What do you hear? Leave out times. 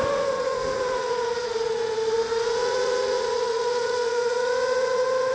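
Small FPV racing quadcopter's brushless motors and propellers, heard from its onboard camera.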